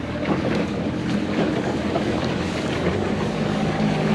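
Inflatable coach boat's outboard motor running under way, with water rushing past the hull and wind on the microphone; the motor's low hum grows clearer about three seconds in.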